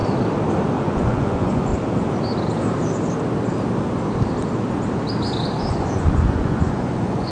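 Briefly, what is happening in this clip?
Birds chirping at dawn, scattered short high calls over a steady rushing background.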